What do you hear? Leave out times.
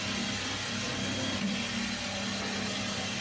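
Cordless drill running steadily as its bit bores into the lock of a solid-steel ATM cash box.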